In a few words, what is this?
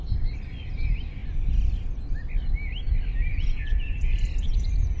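birds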